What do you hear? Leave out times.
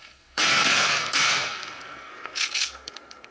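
Shotgun shots.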